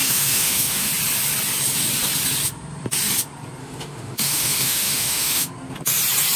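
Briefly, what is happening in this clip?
Spray gun spraying a finish in a steady hiss, cut off briefly several times as the trigger is released and squeezed again.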